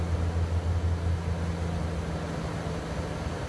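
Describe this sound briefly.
Cirrus SR22's six-cylinder piston engine and propeller heard from inside the cabin during landing.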